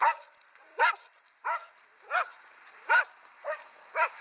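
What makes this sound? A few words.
dog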